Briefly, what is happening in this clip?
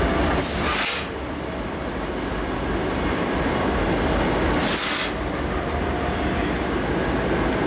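2M62U twin-section diesel locomotive rolling slowly past with its two-stroke 14D40 diesel engines running: a loud, steady engine rumble. About ten short hisses cut through at uneven intervals.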